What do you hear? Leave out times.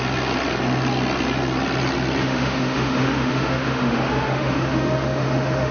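Diesel engines of a Ghazi tractor and a Massey Ferguson 240 running loudly with a steady throb, the tractors chained back to back for a tug-of-war pull.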